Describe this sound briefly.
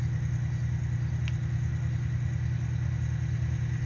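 An engine idling steadily close to the microphone, a low, even, unchanging engine sound.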